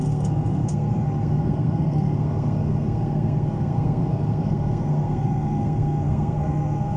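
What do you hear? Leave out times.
Steady cabin noise of a jet airliner in cruise, heard at a window seat beside the wing's turbofan engine: a constant low hum and rushing roar.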